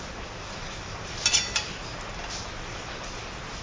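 Steel motorcycle fork spring, its end coil heated red-hot, clinking on a metal plate as it is stood on end and pressed down to bend the hot coil flat: a quick cluster of two or three sharp metallic clinks about one and a half seconds in.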